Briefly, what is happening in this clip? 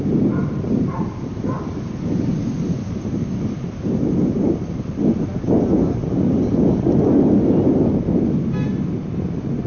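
Outdoor ambience picked up by a live rooftop camera: a continuous low rumble that swells and fades, with no distinct impacts.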